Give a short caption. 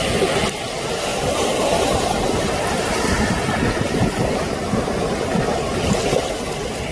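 Small waves washing up and draining back over sand and around rocks at the shoreline, a continuous surf wash that swells and eases, with a low wind rumble on the microphone underneath.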